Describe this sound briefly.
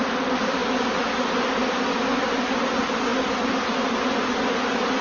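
A swarm of honeybees buzzing: a steady, dense drone of many wingbeats that holds even throughout, with no break or change.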